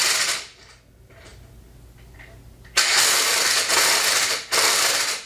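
Impact wrench hammering a flywheel nut tight in three bursts: a short one at the start, a longer run after a pause of about two seconds, then a short one near the end. The nut is drawing the flywheel down onto the crankshaft taper.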